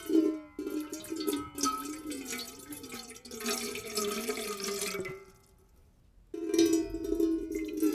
Sound effects > Objects / House appliances
pouring water in metal container
Pouring down a little water in an old metal kettle. Recorded with Zoom H2.
metal, container, pouring, few, water